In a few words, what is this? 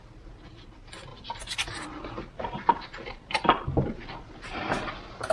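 hose fitting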